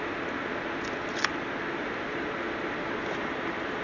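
Steady room hiss with no other sound except a single faint tick about one and a half seconds in.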